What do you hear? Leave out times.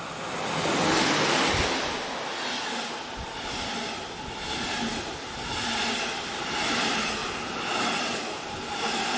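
Locomotive-hauled train of double-deck passenger coaches passing at speed.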